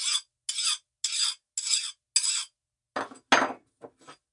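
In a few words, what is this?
file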